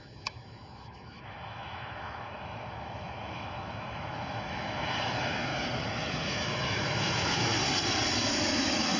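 Jet engine noise of a Boeing 737 airliner on landing approach, growing steadily louder over several seconds as it comes close overhead, then holding loud near the end. A single brief click about half a second in.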